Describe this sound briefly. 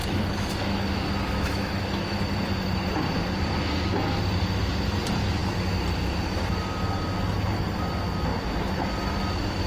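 Heavy diesel engines of dump trucks and earthmoving machines running steadily, with a reversing alarm beeping in an even rhythm on and off.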